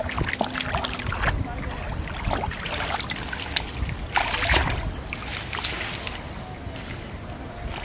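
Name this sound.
water splashing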